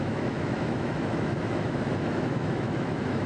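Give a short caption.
Steady, unchanging rushing drone of a vehicle in motion.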